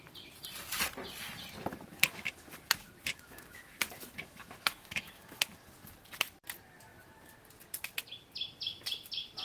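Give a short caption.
Cleaver knocking on a thick wooden chopping board in scattered, irregular strokes as vegetables are cut.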